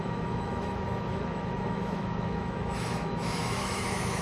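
Steady mechanical hum of air handling in a workshop, with a soft high hiss from about three seconds in until near the end.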